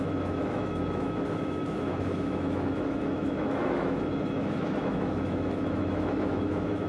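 A steady machine drone, a constant hum that holds the same pitch throughout.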